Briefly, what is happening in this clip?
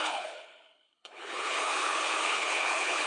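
Two Parlux hair dryers, a new Alyon and an older model, run in turn.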